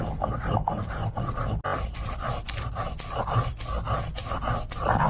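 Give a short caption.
Stone roller (batta) rolled and rocked back and forth over a grooved grinding stone (sil), crushing roasted green chillies and garlic into a chutney paste: a rhythmic rasping stone-on-stone scrape.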